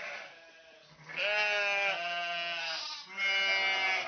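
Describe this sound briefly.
Repeated sheep-like bleating.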